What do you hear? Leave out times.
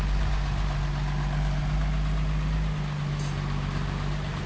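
A truck engine idling steadily.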